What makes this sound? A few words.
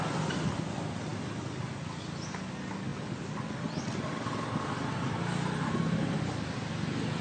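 traffic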